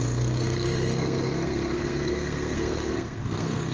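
A vehicle engine running steadily with a low hum, its pitch shifting slightly about three seconds in.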